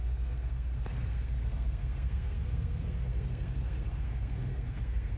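A car engine running close by, a steady, loud, low rumble.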